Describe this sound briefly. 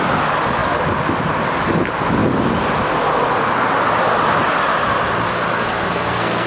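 Wind noise on the microphone of a camera carried on a moving bicycle, mixed with street traffic.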